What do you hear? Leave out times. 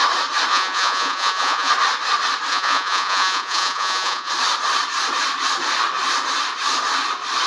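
Sanding old paint and finish off a wooden fireplace mantel.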